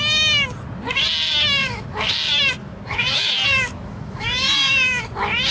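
Domestic cat meowing loudly and repeatedly, about seven long drawn-out meows roughly one a second, each rising then falling in pitch.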